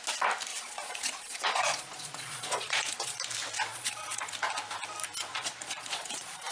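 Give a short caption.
Utility knife cutting through a deer's nose cartilage close to the bone: faint, irregular clicks and scrapes of the blade on cartilage and bone.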